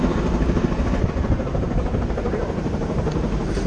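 Helicopter running near an offshore oil rig, a steady low rumble with a fast flutter.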